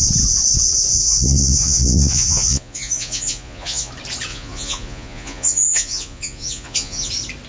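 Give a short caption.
Outdoor tropical ambience.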